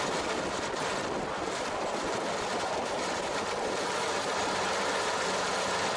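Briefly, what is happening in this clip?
Rice combine harvester running steadily, its engine and threshing machinery together.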